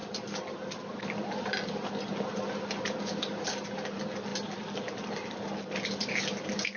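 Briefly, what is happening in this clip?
Close-miked eating of doi fuchka (dahi puri): the hollow puri shells crunch and the yogurt-soaked filling is chewed wetly, in bursts of sharp crunches and mouth noises. A steady low hum runs underneath.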